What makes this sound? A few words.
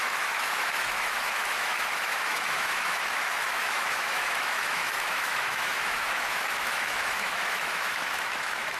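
audience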